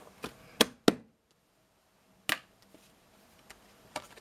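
Playing cards handled on a windowsill: a few sharp clicks and taps as cards are squared, lifted and set down. The two loudest come about a second in, and the sound cuts out completely for about a second just after them.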